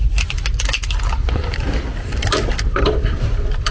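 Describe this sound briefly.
Clicks, taps and rattles of tools and sheet-metal panels while a furnace control board is unscrewed, broken by short whirring bursts of a power driver running screws out.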